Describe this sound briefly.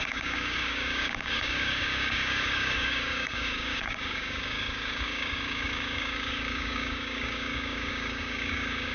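ATV engine running under way over rough snowy ground.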